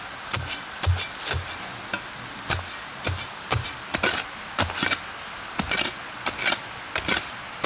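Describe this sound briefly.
Small steel spade chopping into turf and soil.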